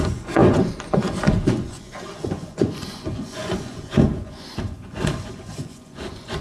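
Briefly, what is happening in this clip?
Irregular wooden knocks and scraping as a pine jamb-extension frame is handled and pushed into a door opening.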